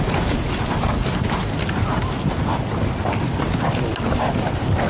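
Hoofbeats of a horse trotting on grass, with a single sharp click about four seconds in.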